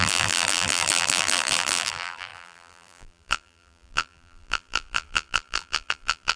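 Ruger 10/22 .22 rifle firing rapid semi-automatic shots, about five a second for two seconds. After a short gap, more shots come as sharp cracks with a ringing tone, in quick strings of several at a time.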